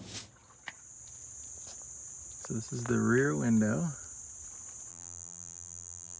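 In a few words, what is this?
insects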